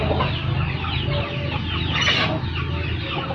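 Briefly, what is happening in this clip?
A flock of chickens clucking and calling continuously at feeding time.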